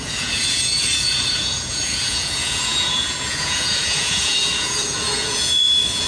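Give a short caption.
Intermodal freight train of highway trailers rolling past with a steady rumble, its steel wheels squealing on the rail in several high, wavering tones.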